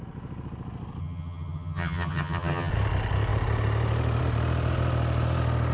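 Triumph Street Triple 675 inline three-cylinder engine, with an Arrow exhaust, being cranked, stumbling and catching about two and a half seconds in, then settling into a steady, louder idle. The rider says it is making a weird noise after being hard to start.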